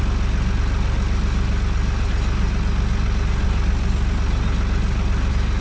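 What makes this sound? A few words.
tractor engine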